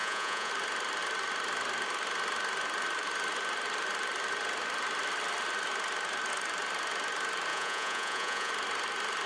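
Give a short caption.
8mm film projector running: a steady mechanical whirr with a constant tone throughout, no change in pace or level.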